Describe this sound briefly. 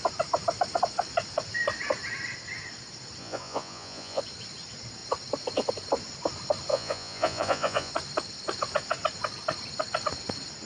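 Red junglefowl clucking in long runs of rapid clucks, three main bouts with short higher calls between.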